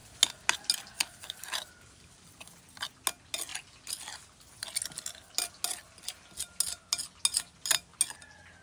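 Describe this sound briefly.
Spoon clinking against a bowl in many quick, irregular taps while sugar is stirred into a ginger fish-sauce dip.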